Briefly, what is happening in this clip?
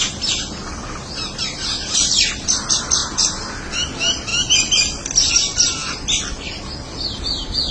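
A group of common mynas chattering: dense, continuous chirps and squawks.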